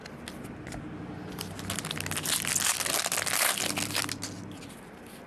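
Foil wrapper of a trading-card pack crinkling and tearing as it is pulled open by hand. The crackle is loudest from about two seconds in to about four seconds.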